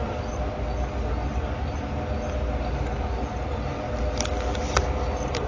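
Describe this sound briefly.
Model train running along the layout track toward the listener: a steady mechanical hum and rumble.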